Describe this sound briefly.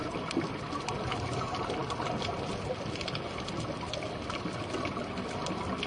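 Underwater reef ambience: a faint, even wash of water noise with scattered sharp clicks all through.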